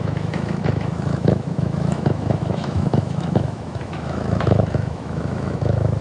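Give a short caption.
Burmese cat purring, close-miked.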